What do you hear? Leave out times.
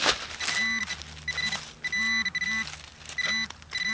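A hand digging tool scrapes and crunches through soil and leaf litter.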